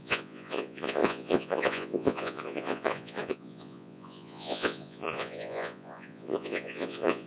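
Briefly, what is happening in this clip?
Close-miked eating sounds: crisp bites and crunchy chewing of crunchy food, coming in runs of sharp crackles with short pauses between.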